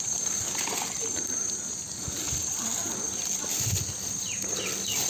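Hands digging and tearing through the soft, fibrous rotten pith of a sago palm trunk in search of sago grubs, giving faint scattered rustles and crunches with a few small knocks. A steady high insect drone carries on underneath.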